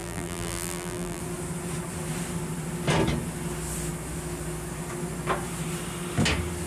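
Plastic toilet lid in a commuter rail car's restroom being handled and lifted, giving two loud knocks about three seconds apart with a lighter knock between them. A steady hum from the rail car runs underneath.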